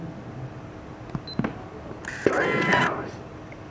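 A few sharp clicks, then a short burst of a person's voice, close and breathy, lasting about a second.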